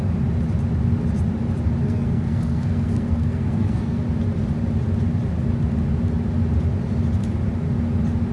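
Steady low rumble with no change in level, and a few faint ticks over it.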